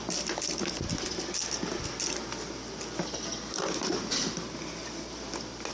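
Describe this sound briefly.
Irregular sharp clicks and knocks over a steady high-pitched hiss, with faint voices in the background.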